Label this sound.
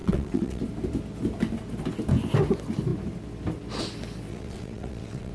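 goat hooves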